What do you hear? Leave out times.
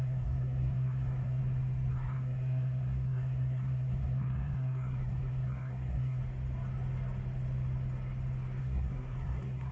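Saga 27 AC motorboat's engine running at a steady speed, a constant low drone.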